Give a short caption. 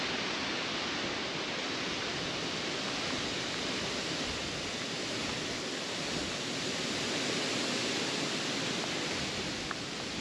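Heavy rain falling, a steady even rush with no breaks.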